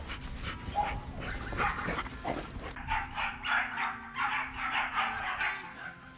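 Several dogs, huskies among them, barking and yipping over one another in quick, repeated calls, busiest in the second half.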